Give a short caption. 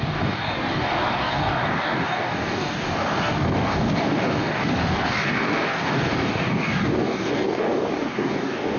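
Cessna Citation CJ2+ business jet's twin Williams FJ44 turbofan engines running as it moves slowly along the runway.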